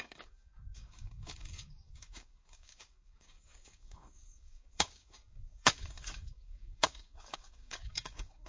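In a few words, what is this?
hand tools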